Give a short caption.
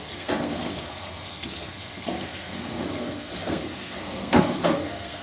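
Food sizzling in a metal baking tray in the oven of a wood-burning cast-iron stove, a steady hiss. There are a few sharp knocks and scrapes as the tray and food are handled.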